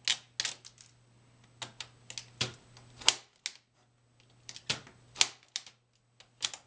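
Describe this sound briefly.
Spring-loaded 110 punch-down tool with a cutting blade snapping repeatedly as it seats Cat 6 wires into the IDC contacts of a Leviton 110-style patch panel and trims off the excess. Dozens of sharp clicks at an uneven pace, often several in quick succession.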